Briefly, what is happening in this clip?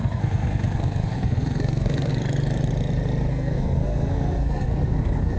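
Honda Super Cub's air-cooled single-cylinder four-stroke engine running steadily while riding, with road noise.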